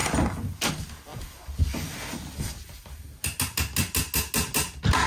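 A few scattered knocks, then a rapid, even run of sharp clicks from a hand tool, about six a second, with one louder knock about five seconds in, during furniture assembly.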